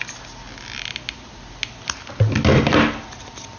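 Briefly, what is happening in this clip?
Craft paper rustling and crinkling as paper-flower petals are handled and pinched into shape.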